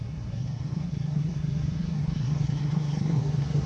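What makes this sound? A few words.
vehicle engine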